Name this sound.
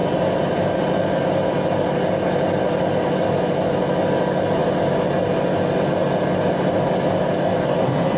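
milling machine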